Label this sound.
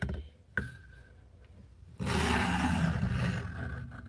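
knife sharpening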